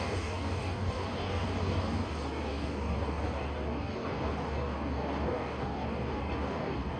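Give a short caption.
A freight train hauled by a DD51 twin-engine diesel-hydraulic locomotive rolls past: a steady rumble of wagon wheels on the track.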